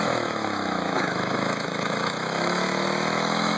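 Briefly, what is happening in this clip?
Small engine on a Snapper stump grinder running while being fed transmission fluid.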